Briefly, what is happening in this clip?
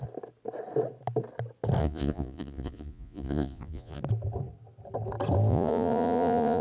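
Snow being scraped and knocked off a snow-covered Craftsman garden tractor: a run of irregular scrapes and knocks.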